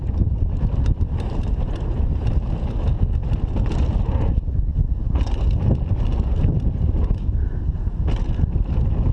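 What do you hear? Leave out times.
Wind rushing over a chest-mounted camera's microphone as a downhill mountain bike rolls fast over a dirt trail, with the bike rattling and knocking over bumps and landings.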